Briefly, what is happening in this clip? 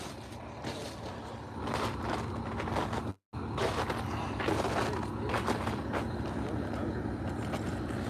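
Diesel truck engine idling with a steady low rumble.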